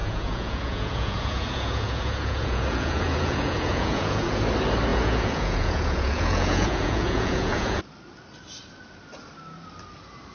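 Loud city traffic noise with a heavy low rumble, cutting off suddenly about seven and a half seconds in. Quieter street traffic follows, with a faint siren rising and falling once.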